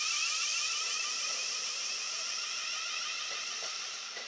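Siemens Class 700 electric multiple unit pulling away, its traction motors giving a whine of stepped tones that keep rising in pitch and fade near the end.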